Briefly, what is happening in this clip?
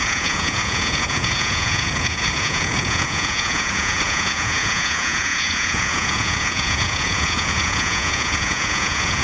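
Steady rush of freefall wind buffeting a skydiver's helmet-mounted camera microphone.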